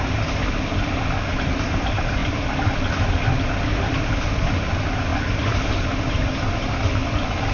Bredereiche, Fürstenberg/Havel, Deutschland - church bells, night ambience
at the small half-timber church, built late 17th century, village of Bredereiche, church bells at 11
(Sony PCM D50, Primo EM172))
Fürstenberg/Havel, Germany, 1 July 2016